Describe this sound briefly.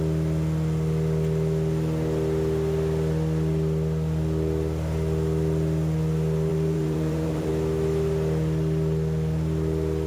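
Light propeller plane's engine and propeller droning steadily in flight, heard inside the cabin.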